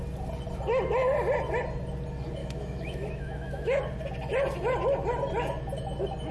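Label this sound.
sheep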